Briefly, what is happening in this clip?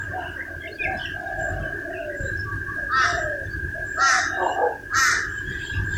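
Crows cawing outdoors.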